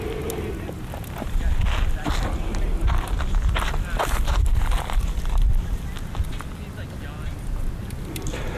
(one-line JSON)
{"title": "Whitney Portal Rd, California, USA - Fire near the campground", "date": "2021-04-02 17:29:00", "description": "Fire near the campground. Lone Pine, CA, just under Mt. Whitney.", "latitude": "36.60", "longitude": "-118.18", "altitude": "1792", "timezone": "America/Los_Angeles"}